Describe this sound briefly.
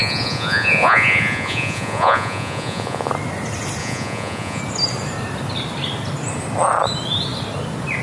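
Forest birds chirping in short clusters of quick, high gliding notes, with a few louder single sharp calls, over a steady low outdoor hiss.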